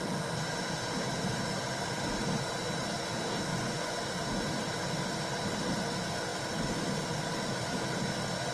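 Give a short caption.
Womb sound for calming babies: a steady whooshing rumble with a slow, even pulse running through its low end, like blood flow and heartbeat heard inside the uterus.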